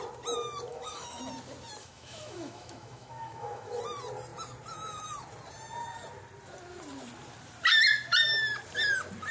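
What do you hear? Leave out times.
Puppy whining and yelping in a long run of short, high-pitched cries, many sliding down in pitch.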